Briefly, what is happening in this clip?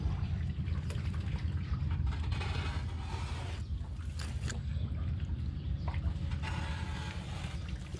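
Shallow muddy pond water splashing and trickling as hands and stranded fish stir it, over a steady low rumble.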